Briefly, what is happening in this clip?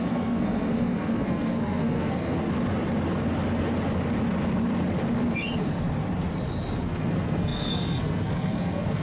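Bus engine running steadily while under way, heard from inside the cab as a loud low drone.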